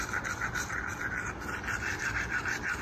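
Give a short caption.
Manual toothbrush scrubbing teeth in fast back-and-forth strokes, faint, with a few short breaks.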